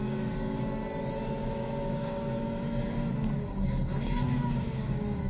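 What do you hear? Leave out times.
Skip Barber Mazda MX-5 race car's engine heard from inside the cockpit, held at high revs at full throttle on the straight.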